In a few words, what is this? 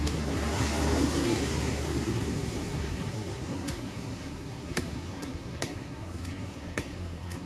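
traffic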